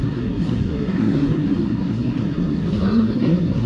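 Large-hall background noise: a steady low rumble with faint, indistinct chatter from a waiting audience.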